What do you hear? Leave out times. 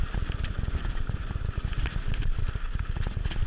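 Mountain bike riding fast down a rough trail of dry leaves and stones: a steady low rumble with frequent clicks and rattles from the tyres and bike.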